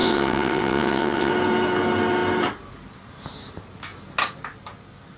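HP Laser MFP 135a laser printer warming up after being switched on: its motor runs with a steady whine, then stops abruptly a little under two and a half seconds in, followed by a few light clicks.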